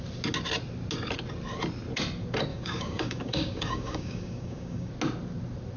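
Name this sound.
screwdriver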